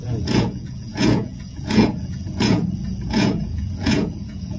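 Reconditioned solenoid diesel injector on a test bench, fired by an electric pulse tester: a sharp hiss of spray about every three-quarters of a second, seven times, over a steady low hum.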